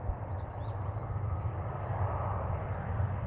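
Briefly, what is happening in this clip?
Jet engine noise of an Airbus A321-231 on final approach with its landing gear down, from its IAE V2500 turbofans.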